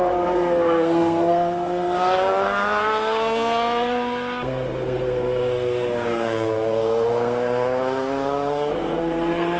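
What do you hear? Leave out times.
Racing engines of a sports prototype and single-seater race cars revving hard.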